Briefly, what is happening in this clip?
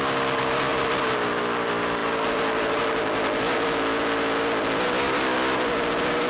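Honda CR250 two-stroke dirt bike engine running hard at a steady pitch, heard close up from the bike.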